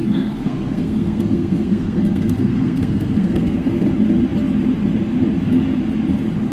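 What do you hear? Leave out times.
Steady low rumble of an airliner's engines and cabin as it taxis after landing, heard from inside the cabin.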